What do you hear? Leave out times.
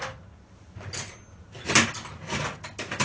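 A KLR650's Keihin CVK carburettor being handled and pushed back toward its rubber airbox boot: several separate knocks and clunks.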